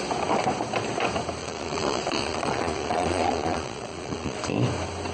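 Handling noise from a Hot Wheels five-pack's plastic blister card being moved and stood up on a table: small scattered clicks and light crinkles, with a louder rustle near the end.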